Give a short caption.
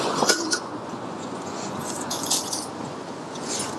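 Handling of camping cookware.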